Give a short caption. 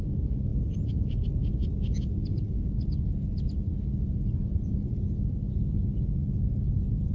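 Steady low outdoor rumble.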